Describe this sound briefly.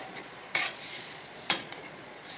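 Ladle stirring a thin tamarind gravy in a metal pan, scraping and clinking against the pan several times.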